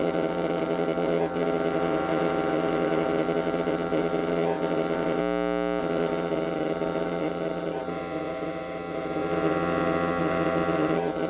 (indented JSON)
{
  "title": "244台灣新北市林口區運動公園 公車站牌 - 公車站牌電磁波",
  "date": "2021-08-20 11:56:00",
  "latitude": "25.07",
  "longitude": "121.38",
  "altitude": "253",
  "timezone": "Asia/Taipei"
}